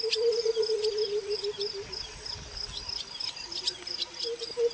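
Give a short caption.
Burchell's coucal giving its bubbling 'water-bottle' call.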